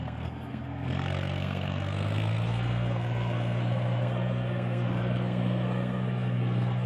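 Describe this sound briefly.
Tractor engine running steadily.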